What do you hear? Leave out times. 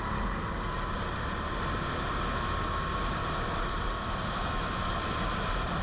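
Sodi rental go-kart engine running flat out in the race, heard on board. Its pitch rises and falls slowly with the throttle through the corners.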